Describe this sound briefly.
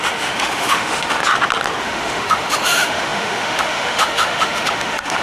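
Plain chachalacas calling from the brush: a long run of short, clucking notes, several birds overlapping.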